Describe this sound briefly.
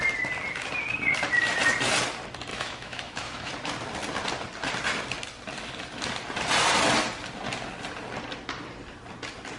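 Christmas wrapping paper crinkling and tearing as a present is unwrapped, in a string of short rustles.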